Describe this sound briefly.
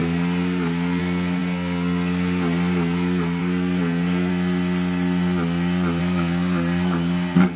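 Motorcycle engine running at a steady note.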